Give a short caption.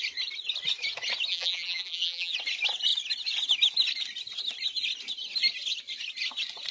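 A brood of silkie chicks peeping nonstop, many high-pitched chirps overlapping into a dense chorus.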